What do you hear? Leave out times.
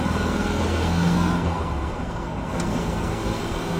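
Nissan pickup's engine and road noise heard from inside the cab while driving, the engine note shifting up and down in pitch. The truck has a new clutch and a swapped transmission.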